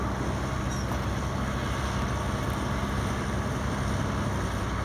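Steady low rumble of an approaching freight train's diesel locomotives, still some way off.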